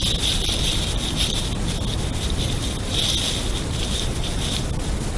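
European badger rooting through dry leaf litter, the leaves rustling and crackling irregularly over a steady background hiss.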